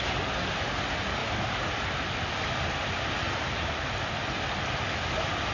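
Steady, even rushing of fast-flowing floodwater in a swollen river.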